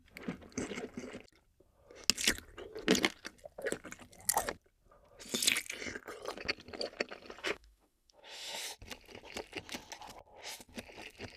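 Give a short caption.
Close-miked eating sounds: instant ramen noodles slurped in several long draws, between bites and chewing with sharp crunchy clicks.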